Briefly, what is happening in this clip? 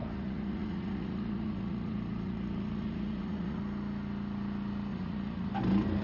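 A motor or engine running with a steady hum.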